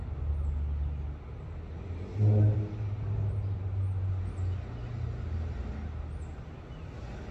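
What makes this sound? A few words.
vehicle engine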